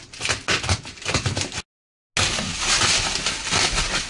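A parcel being cut and torn open with a knife: irregular crackling, scraping and sharp clicks of packaging. The sound breaks off for half a second about two seconds in, then the crackling resumes more densely.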